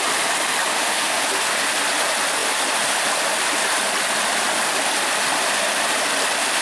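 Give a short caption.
Torrential thunderstorm rain pouring down in a loud, steady hiss.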